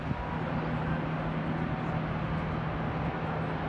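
A steady low mechanical hum over even outdoor background noise.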